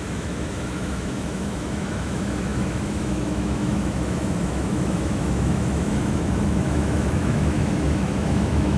Saint-Avre, trains.
Saint-Avre, trains and cars in the background. Recorded on minidisc in 1999.